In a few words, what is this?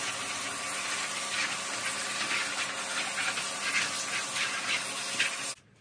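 vacuum cleaner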